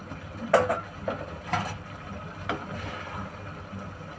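A spatula knocking and scraping against a kadai while stirring thick egg curry, a few separate strokes in the first three seconds, then only a faint steady hiss.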